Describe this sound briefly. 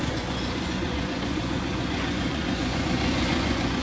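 Caterpillar 420E backhoe loader's diesel engine running steadily under load as it carries the front of a pickup on its loader arms.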